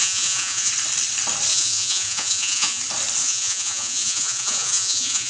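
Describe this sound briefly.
Dried turkey berries (sundakkai vathal) sizzling steadily as they fry in hot oil in a small pan. A spoon stirs them and scrapes the pan now and then with a few short clicks.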